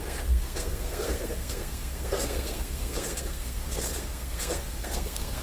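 Felt-tip marker scratching across paper in short repeated strokes, colouring in a drawing.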